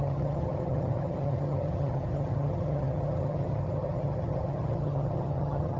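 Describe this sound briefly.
New Flyer XDE60 Xcelsior articulated hybrid bus, with a Cummins ISL9 diesel and Allison H50 EP hybrid drive, running heard from on board. It makes a steady low drone with a steady whine above it.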